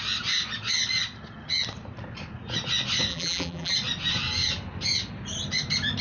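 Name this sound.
conure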